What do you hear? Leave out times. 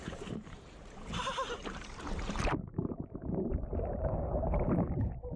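Rushing river water and wind on an action camera's microphone, with a couple of short cries.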